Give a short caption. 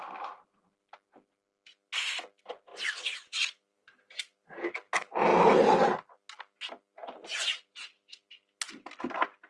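Small magnetic balls clicking and scraping as slabs of them are handled and pulled apart on a table.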